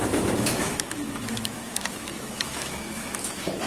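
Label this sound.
elevator door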